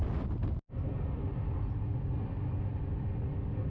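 Express passenger train running at speed, about 130 km/h. For nearly the first second there is a hissy rush, which cuts off abruptly. It gives way to the steady low rumble of the train heard inside the coach.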